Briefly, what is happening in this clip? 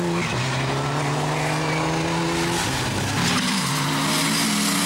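Rally car engines at full throttle, among them a Mitsubishi Lancer Evolution and a Mk2 Ford Escort, their pitch climbing and dropping sharply at each gear change.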